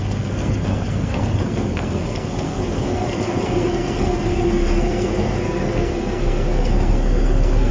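Steady rain with a motor vehicle on the wet street below, its engine hum coming in about a third of the way through and growing louder toward the end.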